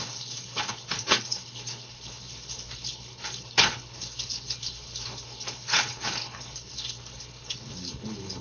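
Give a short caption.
Onion and garlic sizzling in oil in a nonstick frying pan, with scattered clicks and scrapes of a spatula stirring them. A steady low hum runs underneath.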